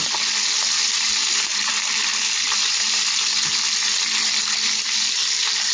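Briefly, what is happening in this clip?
Bacon sizzling steadily as it fries in a cast iron skillet, the hiss mostly high, with faint pops and crackles of spitting fat.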